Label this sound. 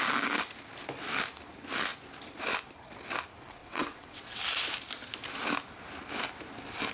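ice eating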